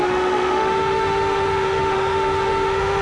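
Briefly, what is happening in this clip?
Hubsan H107 micro quadcopter's four small motors and propellers whining, heard from its onboard camera, several close pitches held steady and loud while it climbs.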